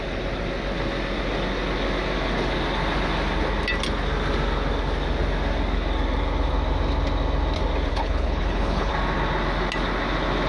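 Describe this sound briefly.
Heavy wrecker's diesel engine idling steadily, with the hiss of a handheld propane torch thawing a frozen part on the truck.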